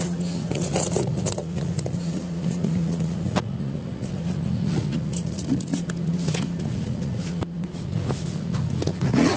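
Lunch boxes and bags being handled and packed: fabric rustling, clicks and scrapes of containers, and a zipper pulled about nine seconds in, over a steady low hum.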